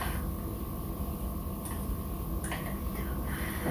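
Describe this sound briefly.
Steady low hum, with faint puffs of breath blowing on hot food and light handling of a steel pot.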